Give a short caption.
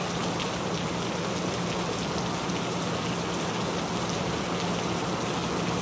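Steady rain falling on a surface, an even pattering hiss that never lets up, with a faint steady low tone underneath.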